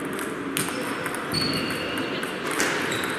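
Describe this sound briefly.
Table tennis balls clicking off bats and tables at several matches in a large sports hall: irregular sharp clicks with the hall's echo. A few short high squeaks sound among them.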